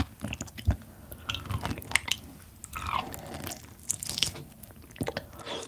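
Close-miked mouth sounds of biting and chewing soft yellow stingray liver: an irregular run of short, sticky clicks and smacks.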